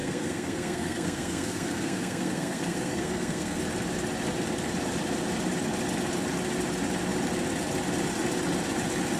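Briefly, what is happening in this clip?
Kubota DC93 rice combine harvester working through a rice crop: its engine and threshing machinery run steadily with a constant hum, growing slightly louder as the machine draws closer.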